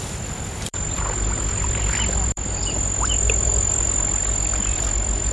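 Outdoor wildlife ambience: short chirps repeating from a bird or frog over a steady high insect-like tone and a low rumble. The sound drops out briefly twice in the first few seconds.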